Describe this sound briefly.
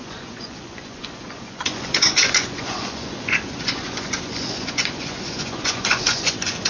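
Scattered small metallic clicks and ticks of hand work on an aluminium-extrusion CNC router frame, a tap wrench and an emergency-stop mounting plate being handled.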